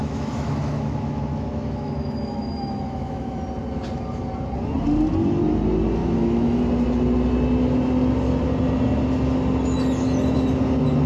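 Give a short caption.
Irisbus Citelis 18 articulated bus with an Iveco Cursor 8 natural-gas engine and a Voith automatic gearbox, driving in service. The engine and transmission note falls.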